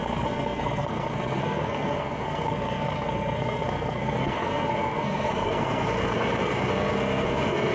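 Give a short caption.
The Detroit Diesel Series 60 engine of a 2001 MCI D4000 coach heard from inside the bus, running on the road and changing note as it goes.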